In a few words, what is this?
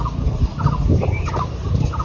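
bird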